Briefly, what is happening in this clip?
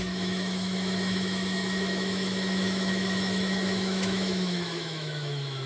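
Electric centrifugal juicer running with a steady motor hum while pomegranate arils are pushed through.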